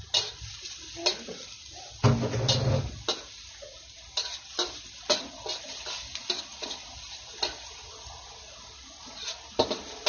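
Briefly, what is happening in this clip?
Minced garlic sizzling in hot oil in a stainless wok, with a utensil scraping and tapping the pan as it is stirred.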